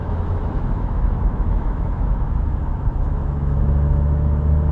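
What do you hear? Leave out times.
BMW M5 E61's 5.0-litre V10 exhaust through its standard rear silencers, running at low revs with a steady low drone while the car is driven along.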